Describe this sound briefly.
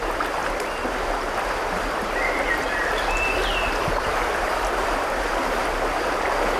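Steady, faint rush of river water flowing over a shallow trout-stream bed.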